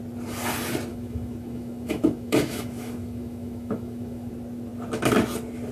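Cardboard figure box being handled on a wooden table: soft sliding and rubbing, with a few light knocks and taps, the sharpest about two seconds in and another small cluster about five seconds in. A faint steady hum sits underneath.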